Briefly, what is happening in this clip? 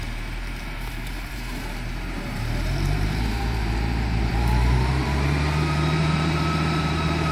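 Farm tractor's diesel engine pulling a disc harrow through dry ground.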